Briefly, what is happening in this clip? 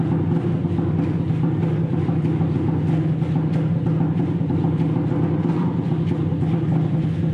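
Loud, steady drumming for Aztec-style danza, beaten on without a break so that it runs together into a continuous rumble.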